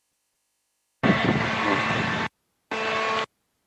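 Steady machinery hum with several fixed tones, heard in two stretches that start and stop abruptly, as a video call's noise suppression lets it through and cuts it out.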